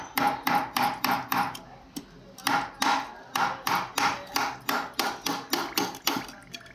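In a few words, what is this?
hammer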